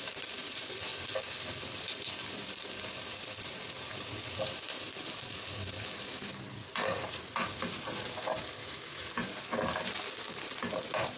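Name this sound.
frying onions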